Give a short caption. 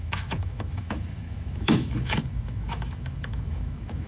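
Small plastic clicks and taps as pliers squeeze and work plastic retainer clips off a car's rear package tray.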